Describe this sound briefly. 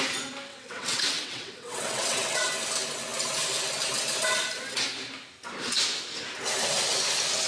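Automatic chain link fence machine running, twisting wire into mesh.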